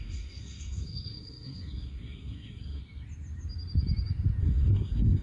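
Birds singing outdoors, repeating short runs of high chirping notes several times. Under them is a low wind rumble on the microphone that gusts louder about four seconds in and is the loudest sound.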